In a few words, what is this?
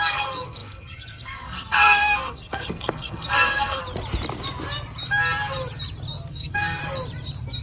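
duck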